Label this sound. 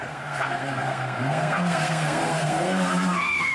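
rally car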